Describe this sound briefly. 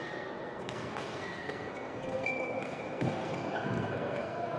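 Badminton rackets striking a shuttlecock in sharp clicks during a doubles rally, with short high squeaks of sneakers on the court floor. Rackets on neighbouring courts click throughout over the general noise of a large hall.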